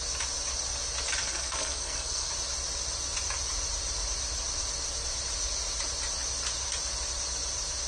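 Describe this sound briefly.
A few scattered computer keyboard key presses over the steady hum and faint high whine of a running desktop computer.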